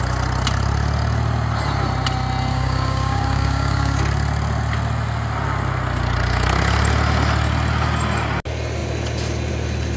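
Loader tractor's engine running steadily while it pushes snow with its rear blade: a low drone that swells a little around six to seven seconds in. The sound breaks off for an instant about three-quarters of the way through.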